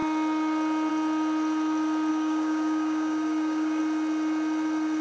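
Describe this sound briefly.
Electric hot-air snack maker running, its fan blowing hot air through the chamber of roasting chickpeas with a steady hum and rush of air.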